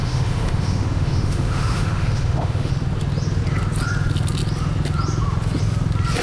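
A small animal's high chirp, rising in pitch and repeated about twice a second, over a steady low rumble.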